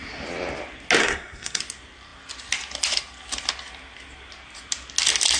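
Handling noise from gloved hands working the small plastic parts of a subcutaneous infusion line: a sharp crackle about a second in, scattered light clicks, and a cluster of them near the end.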